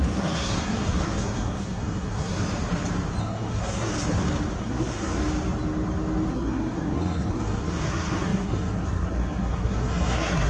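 Heavy truck's diesel engine running steadily with tyre and road noise while driving, heard from inside the cab.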